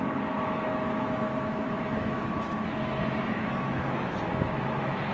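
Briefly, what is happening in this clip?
Diesel-electric locomotives of a BNSF intermodal train running as the lead unit comes out of a tunnel mouth: a steady engine drone with a faint low hum.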